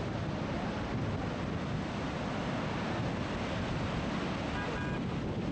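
Pacific surf breaking and washing in, a steady rush of waves, with wind buffeting the microphone.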